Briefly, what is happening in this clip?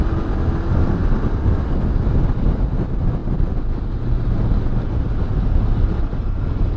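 Royal Enfield Continental GT 650's 648 cc parallel-twin engine running while riding, mixed with heavy wind rush on the microphone.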